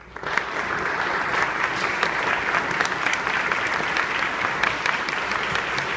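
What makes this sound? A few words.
audience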